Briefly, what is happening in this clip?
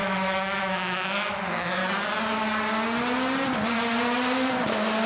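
Škoda Fabia FR16 hill-climb race car accelerating hard uphill at full throttle.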